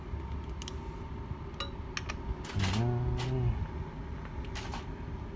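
Scattered light clicks and rustles of a hand turning a new K&N spin-on oil filter snug on a Kawasaki Ninja 300 engine, being hand-tightened just a little more. A short hum or grunt from the man comes about two and a half seconds in.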